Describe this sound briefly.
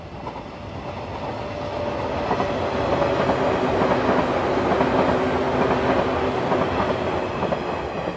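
The 485-series 'Hana' electric multiple unit passing, its wheels clacking over rail joints.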